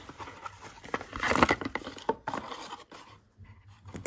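Rustling and scraping of a thin cardboard box being handled as a shaving brush is slid out of it, loudest about one and a half seconds in, with a couple of light knocks afterwards.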